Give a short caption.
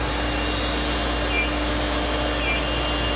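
CNC router spindle cutting aluminium composite (ACM) sheet: a steady machine whine over the hiss of the cut.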